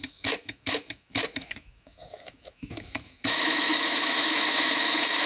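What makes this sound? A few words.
film camera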